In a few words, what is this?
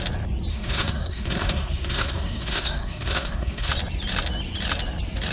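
rasping strokes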